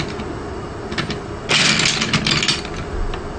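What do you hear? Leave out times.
Coloured pencil scratching on drawing paper in short, irregular strokes, over a faint steady hum.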